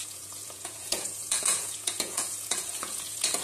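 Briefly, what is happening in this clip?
Sliced onions and green chilli frying in hot oil in a pressure-cooker pot.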